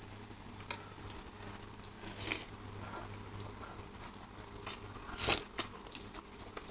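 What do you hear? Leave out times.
Close-miked eating of noodle soup: chewing and slurping noodles, with many small clicks of forks and spoons against the bowls and a few longer slurps. A steady low hum runs underneath.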